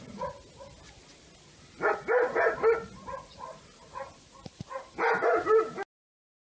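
Chow chow puppy barking: two quick runs of short barks, one about two seconds in and one about five seconds in.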